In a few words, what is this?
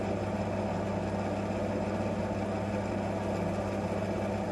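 lathe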